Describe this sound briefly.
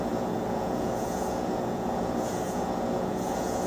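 Boeing 777-300ER pushback: a steady, loud whine and drone of the airliner's turbines mixed with the towing tug's engine, holding one pitch as the aircraft is pushed back.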